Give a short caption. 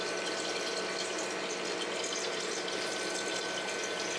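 Saltwater reef aquarium's water circulation: a steady rush of moving water with a steady pump hum underneath.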